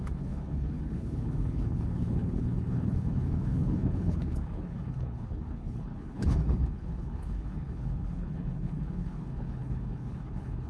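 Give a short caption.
A 1992 Jaguar XJS heard from inside the cabin.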